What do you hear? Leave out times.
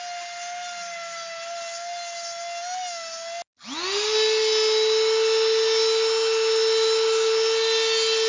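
Electric palm sander running steadily on the cut top of an oak log, with a steady whine.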